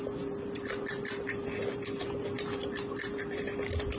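Raw red chili pepper being bitten and chewed: rapid, irregular crisp crunches and crackles over a steady hum.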